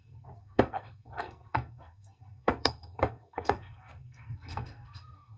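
Plastic bottle-cap wheels handled and pushed onto a wooden skewer axle: a scattered series of short, sharp plastic clicks and knocks, the loudest a little over half a second in, over a steady low hum.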